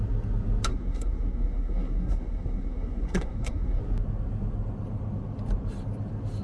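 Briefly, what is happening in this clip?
Sharp clicks of a wall-mounted rocker switch for a capsule's air conditioning being pressed, over a steady low hum.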